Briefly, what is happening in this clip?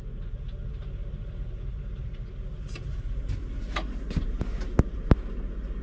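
Rain on a motorhome's roof, heard from inside as a steady low rumble.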